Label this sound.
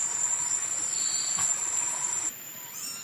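insects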